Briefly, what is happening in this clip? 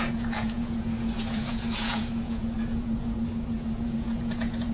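Fabric covering rustling and crinkling in short bursts as it is peeled up and handled, over a steady low hum.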